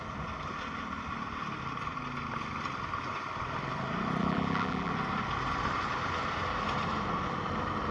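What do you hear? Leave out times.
Small motorcycle being ridden along a road.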